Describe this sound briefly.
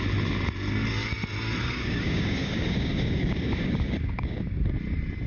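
Single motocross motorcycle engine, a 1983 Husqvarna TC 500, running hard and revving up and down.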